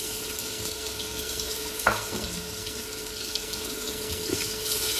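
Whole boiled potatoes frying in hot mustard oil in a kadhai: a steady sizzling hiss, with a sharp knock about two seconds in and another near the end.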